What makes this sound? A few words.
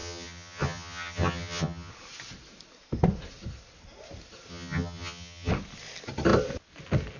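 climbing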